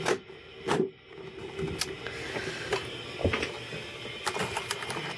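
Handling of a plastic tub enclosure: a few sharp clicks and knocks, the two loudest in the first second and lighter ones scattered after, over a faint steady hum.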